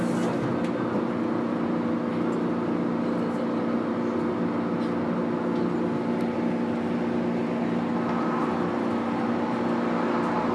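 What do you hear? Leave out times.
MTR Kwun Tong line M-Train running in service, heard from the cab of car A205: steady traction-motor hum under wheel-and-rail noise.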